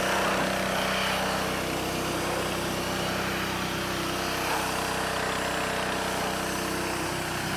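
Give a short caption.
Honda 5.5 hp single-cylinder gasoline engine running steadily on a pressure washer.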